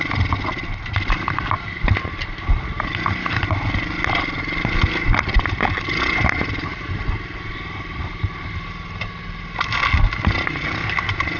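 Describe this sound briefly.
110cc pit bike engine running as the bike is ridden through long grass, its revs rising and falling, with frequent sharp knocks and rattles from the bike jolting over rough ground.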